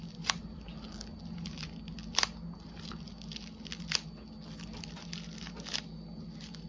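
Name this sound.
plastic wrap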